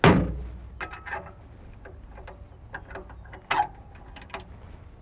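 Metal screen lid over the rear cooler of a Cat Multi Terrain Loader dropped shut with a clunk about a quarter second in, followed by small clicks and a sharper metallic click near four seconds as the compartment latch is handled.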